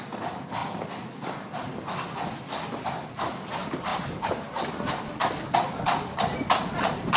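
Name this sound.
horse hooves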